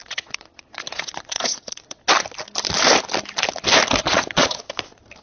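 Foil trading-card pack wrapper being torn open and crumpled by hand: a quick run of crinkling and ripping that is loudest in the middle and dies away near the end.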